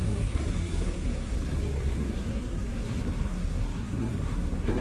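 Motorcycle engines running steadily at low speed, a continuous low rumble.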